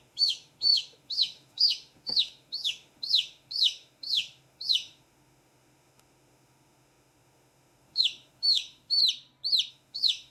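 Newly hatched Fauve de Hesbaye chick, still wet, peeping: a run of about eleven short, high peeps, each falling in pitch, at roughly two a second, a pause of about three seconds, then about nine more.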